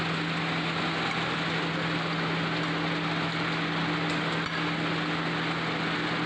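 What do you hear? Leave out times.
Turmeric grinding machine with its vibratory sifter running steadily: a loud constant mechanical hum over a whirring rush of noise.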